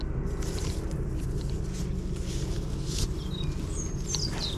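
Rustling and light clicks of nylon strap webbing being knotted through a kayak's carry handle on a roof bar, over a steady low hum. A bird chirps a few times in the second half.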